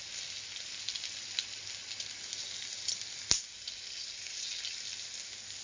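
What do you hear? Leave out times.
Pork slices sizzling on an electric grill plate: a steady frying hiss with small crackles.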